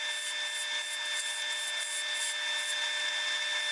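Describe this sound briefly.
Wood lathe spinning a hickory bowl while a hand-held turning tool cuts away cured epoxy and wood, sped up fivefold, so it comes out as a steady high-pitched whine.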